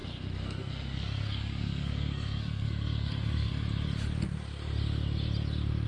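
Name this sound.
wind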